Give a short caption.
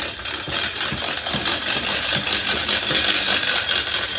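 Gear train and flywheel of a large, hand-machined flywheel-powered toy car whirring with a gear rattle, in three runs that each build up and die away, the first cut off abruptly. The builder believes the rattle means a poorly chosen gear or gears not meshed at the proper depth.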